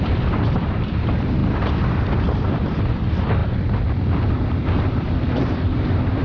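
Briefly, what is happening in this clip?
Suzuki Gixxer SF motorcycle's single-cylinder engine running steadily on the move, with wind buffeting the microphone.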